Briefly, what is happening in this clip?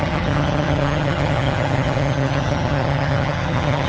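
Heavy trucks' engines running loudly as they pass, the low engine note shifting in pitch several times along the way.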